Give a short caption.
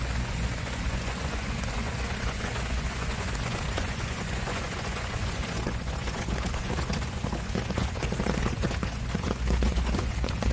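Steady rain falling, an even hiss of patter on leaves.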